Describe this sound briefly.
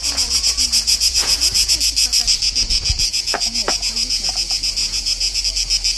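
Cicadas singing loudly in the trees in a fast, evenly pulsing, high-pitched chorus.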